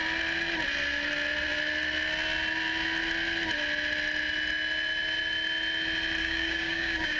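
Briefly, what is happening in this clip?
Radical race car engine heard from the cockpit, accelerating hard through the gears.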